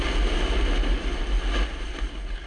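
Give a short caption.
Wind buffeting a GoPro action camera's microphone while skiing fast down a groomed snow slope, with the hiss and scrape of edges sliding over packed snow, swelling and fading with the turns.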